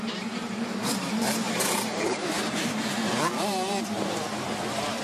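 125cc motocross bikes racing, their engines revving up and down as the riders work the throttle, with a wavering rise and fall in pitch about three and a half seconds in.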